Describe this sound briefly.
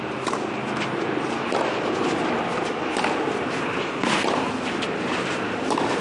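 Tennis ball struck back and forth with rackets in a rally.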